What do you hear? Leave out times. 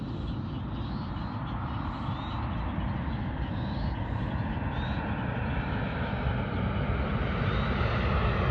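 Boeing 737 MAX 8 jet on final approach, its CFM LEAP-1B turbofan engines growing steadily louder as it comes closer, with a whooshing sweep that slowly falls in pitch.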